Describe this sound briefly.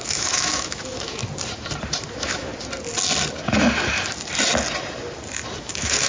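White cloth hockey tape peeling off the roll in a handful of short, faint rasps as it is wound around the knob of a mini hockey stick.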